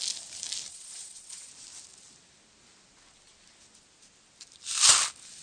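Dry shredded soap crunching and rustling as handfuls are squeezed, dying away about two seconds in. Near the end comes one short, loud crunch as a packed ball of soap shreds is pressed and broken apart.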